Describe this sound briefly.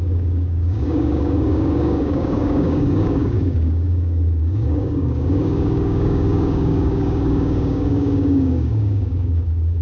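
Jet boat's engine running at speed with a loud rush of noise.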